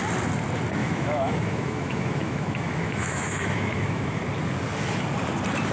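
Low wind rumble on a phone microphone, with a faint rustle about three seconds in.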